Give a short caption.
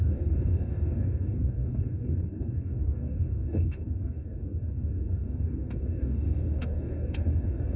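A car's engine and road noise heard from inside the cabin while driving slowly, a steady low rumble.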